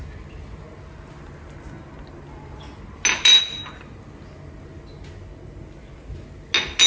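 A metal teaspoon clinking against a container as spices are spooned into a sauce: two quick double clinks with a short ring, about three and a half seconds apart.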